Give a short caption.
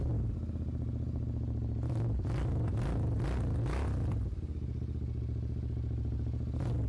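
A 2019 Royal Enfield Continental GT 650's parallel-twin engine running loud through aftermarket exhaust mufflers.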